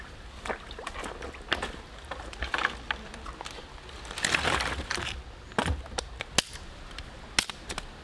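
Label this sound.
twigs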